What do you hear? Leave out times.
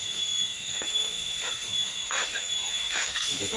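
A steady, high-pitched whine runs through the outdoor background, with scattered light clicks and a few soft low thumps.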